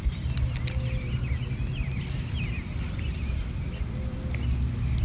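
Wind rumbling on the microphone, with small birds chirping over and over and two sharp knocks just after the start.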